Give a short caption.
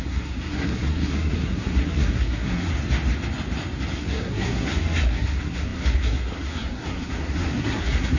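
Freight train of loaded flatcars rolling past at steady speed: a continuous heavy rumble of steel wheels on rail, with a clickety-clack of wheels over the rail joints.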